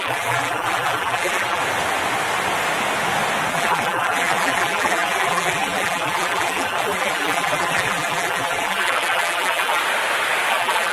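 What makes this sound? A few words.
rushing noise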